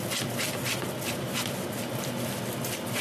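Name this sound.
clicks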